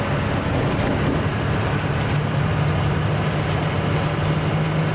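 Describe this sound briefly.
Tanker lorry's diesel engine running steadily while driving, with road and wind noise in the cab.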